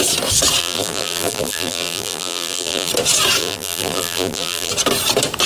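A stir stick scraping and knocking around inside a metal can of enamel paint in a steady run of small irregular clicks. The paint is being stirred back up from the bottom, where it has settled out.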